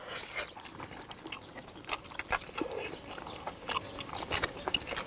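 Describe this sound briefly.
People eating seafood stew, chewing and biting into shellfish, with frequent short clicks of shells and chopsticks.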